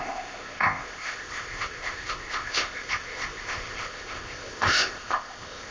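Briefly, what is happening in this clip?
Kitchen knife chopping garlic on a plastic cutting board: a few sharp knocks.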